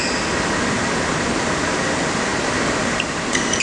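Steady hum and hiss of a sports hall during a badminton rally. Short high squeaks of players' shoes on the court come right at the start and again from about three seconds in, with a few sharp ticks among them.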